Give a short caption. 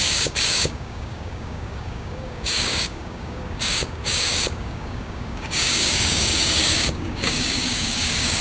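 Gravity-feed air spray gun spraying black acrylic enamel onto steel wheels. The air hiss switches on and off with each trigger pull: a string of short bursts.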